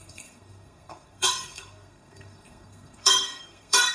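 Three sharp, ringing metal clinks against a stainless steel cooking pan, spaced a second or two apart, with quiet stirring of the curry between them.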